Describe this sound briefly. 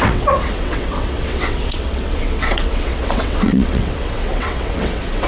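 Two long-haired cats tussling: scuffling and rustling on a carpet with a few brief cat cries.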